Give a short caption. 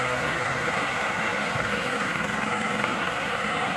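Massey Ferguson 240 tractor's three-cylinder diesel engine running at a steady speed under load, pulling a heavily loaded trolley, with a steady humming tone.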